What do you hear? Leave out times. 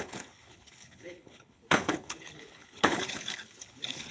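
Sand and stone being dug and knocked loose by hand at a sand cliff: irregular crunching and scraping strikes.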